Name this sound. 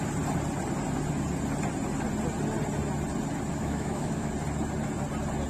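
diesel engine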